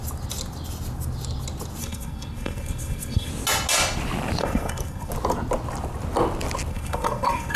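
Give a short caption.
Metal clinking, clicks and scraping as a loosened GY6 scooter flywheel and its pusher bolts are handled and worked free by hand.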